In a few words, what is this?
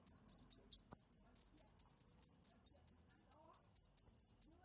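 cricket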